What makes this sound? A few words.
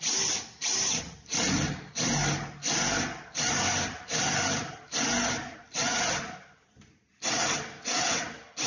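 power drill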